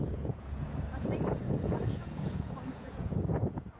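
Wind rumbling on a handheld phone microphone over passing road traffic, with a bus going by close near the end. Snatches of voices come through in between.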